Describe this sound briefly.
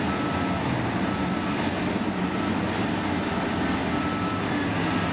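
Heavy diesel engine of a CAT 5130 excavator running hard while it digs and loads a haul truck, its pitch rising and falling with the work.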